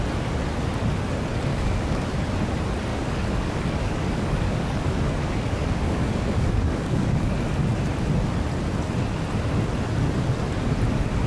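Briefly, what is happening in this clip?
Steady rain falling, an even hiss with a deep low rumble underneath that swells slightly now and then.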